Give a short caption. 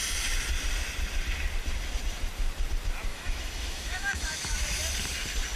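Wind buffeting the microphone of a camera worn by a skier moving downhill, a steady low rumble.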